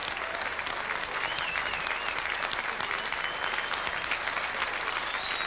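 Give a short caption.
A large audience applauding, dense and steady clapping.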